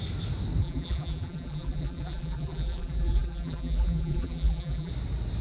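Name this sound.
insects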